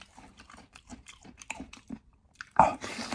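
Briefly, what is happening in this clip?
Close-up eating sounds of a person biting and chewing sauce-covered meat off a bone, with steady small wet clicks and some crunching.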